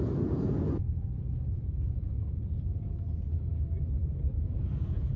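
Airliner cabin noise: a steady, loud rumble that drops abruptly about half a second in to a deeper rumble with far less hiss.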